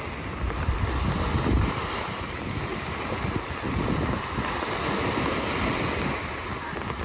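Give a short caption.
Wind buffeting the phone's microphone in uneven gusts over a steady rush of water from flooding and heavy rain.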